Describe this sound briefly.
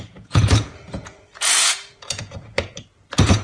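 Harbor Freight Earthquake XT 12-volt cordless ratchet run in repeated short bursts against a nut tightened to 60 foot-pounds. Each burst is a brief whir from the motor and gears and a hard clunk as the head stalls. It cannot break the nut loose.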